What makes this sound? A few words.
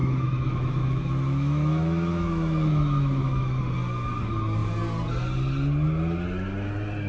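car drifting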